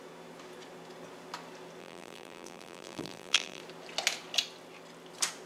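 Hands tearing meat and skin off a rotisserie chicken: a few short, wet, crackly tearing sounds in the second half, over a faint steady hum.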